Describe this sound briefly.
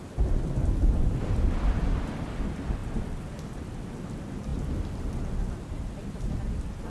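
Steady rain with rolling thunder.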